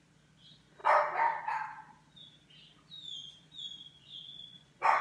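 A dog barking in the house: a quick run of three barks about a second in and another near the end, with short high squeaks in between.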